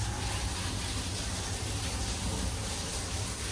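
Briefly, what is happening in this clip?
Shower water spraying in a Sunrise Express sleeper-train shower.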